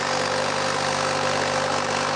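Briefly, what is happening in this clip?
New Holland 5620 tractor's diesel engine, its fuel pump settings modified, running steadily under load while pulling a tillage implement through the soil.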